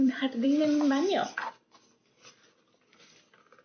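A woman's voice in a drawn-out wordless sound for about a second and a half, its pitch wavering near the end; then faint rustles and taps as the page of a hardcover picture book is turned.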